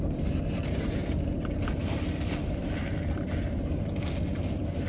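Steady low rumble inside a car cabin, with soft chewing and rustling of a paper sandwich wrapper over it; a sharp click near the end.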